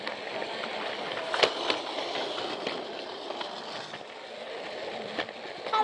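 Battery-powered Plarail toy train running along blue plastic track, heard from a camera riding on it: a steady rolling rattle of its small motor and wheels, with a few sharp clicks about one and a half seconds in.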